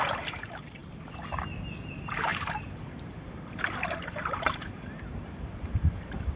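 Hands groping in shallow muddy canal water, giving soft, scattered splashes and sloshes over a low rumble.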